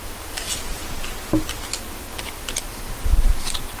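Sparse soft clicks and taps of trading cards being handled in the hands, with a brief low bump about three seconds in.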